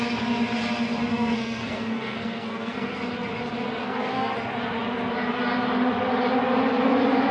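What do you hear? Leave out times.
Race car engines running on the circuit out of sight.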